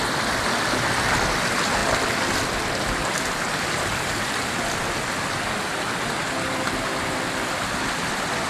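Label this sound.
stream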